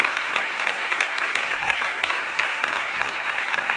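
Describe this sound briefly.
Audience applauding: many hands clapping steadily.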